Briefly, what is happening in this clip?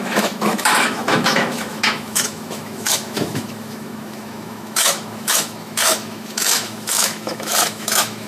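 Red plastic tile-leveling caps being twisted down onto their clips and ceramic tiles being handled.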